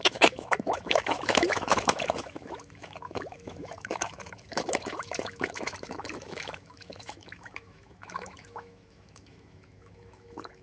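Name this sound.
koi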